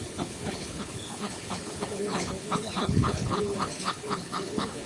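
Ducks quacking off-screen: scattered calls at first, then a quick, regular run of short quacks through the second half.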